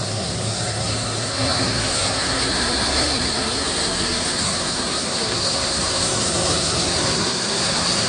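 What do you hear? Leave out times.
Massey Ferguson 385 tractor's diesel engine working hard under a heavy towing load.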